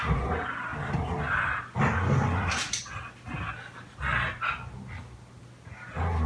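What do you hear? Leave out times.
Two dogs, a golden retriever and a black-and-white dog, growling in play as they tug a toy between them, in several rough bursts with short pauses.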